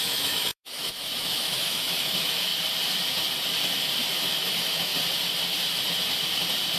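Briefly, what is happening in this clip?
Band sawmill blade running through a log on the carriage, sawing it lengthwise with a steady, high hissing whine.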